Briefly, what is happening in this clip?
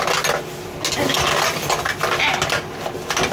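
Irregular clicks, taps and light clatter of small objects being handled close to the microphone.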